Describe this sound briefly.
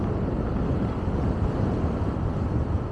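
Car driving on a road: a steady low rumble of tyres and engine with traffic noise.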